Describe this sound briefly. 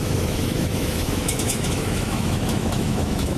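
Motorcycles running steadily while being ridden, with wind rushing over the microphone.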